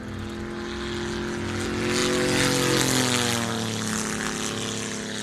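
Single-engine propeller fighter plane making a low pass overhead. The engine's drone swells to its loudest about two and a half seconds in, then drops in pitch as the plane passes and moves away.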